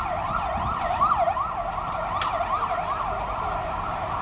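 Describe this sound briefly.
Emergency vehicle siren sounding a rapid yelp, a fast repeated rise and fall in pitch that goes on steadily.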